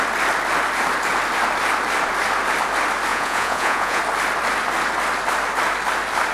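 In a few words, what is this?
applause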